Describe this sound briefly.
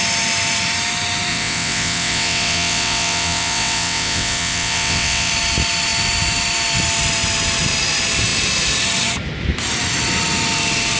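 Power drill spinning a 500-grit sanding disc pressed against a plastic headlight lens: a steady motor whine over a rough sanding rasp, broken by a few short pauses. This is the first, coarsest sanding stage that cuts off the hazed, yellowed surface of the lens.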